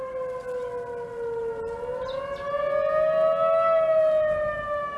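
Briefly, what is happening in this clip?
Federal Signal Thunderbolt 1000 and Model 2001 tornado sirens sounding together in a test.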